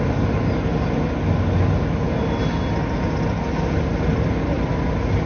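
Steady low rumble of an idling vehicle engine, even and unchanging, with faint steady tones above it.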